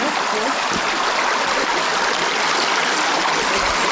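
Shallow rocky creek running steadily over stones and rock ledges, a continuous rushing of water through small riffles.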